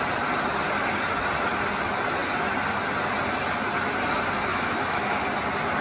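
Conventional engine lathe running with a steady, even mechanical noise.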